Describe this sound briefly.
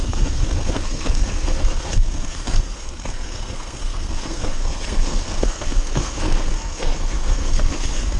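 Mountain bike rattling and clacking as it rides down a rocky trail, with many sharp knocks from the wheels and frame hitting stones. A steady low rumble of wind buffets the handlebar-mounted microphone underneath.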